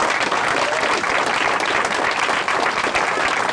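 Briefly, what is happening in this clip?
Audience applauding steadily.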